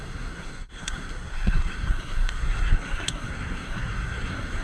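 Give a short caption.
Wind rushing over the microphone of a moving e-bike, with a steady high whine from a Bafang BBS02 750 W mid-drive motor running on pedal assist.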